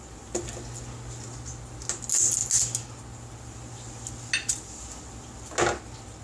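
Scattered clinks and knocks of dishes and utensils being handled in a kitchen, about five separate touches, loudest as a quick cluster of clinks about two seconds in.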